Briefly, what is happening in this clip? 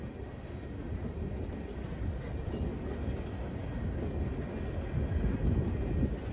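Freight train of aluminium coal hopper cars rolling past, wheels rumbling on the rails.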